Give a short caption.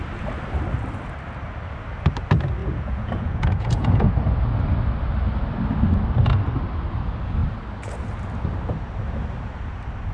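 Flood-high river water rushing and lapping around a canoe as it is paddled downstream, with a few sharp knocks.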